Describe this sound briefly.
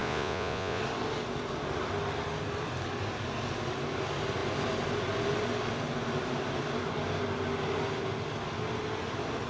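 A pack of crate late model race cars racing on a dirt oval, their crate V8 engines running hard in a steady, continuous blend of many engines.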